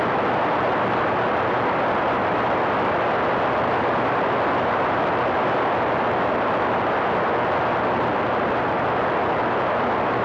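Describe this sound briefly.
TrueLite ultralight aircraft's engine and propeller running steadily at constant power, mixed with loud, even rushing air noise.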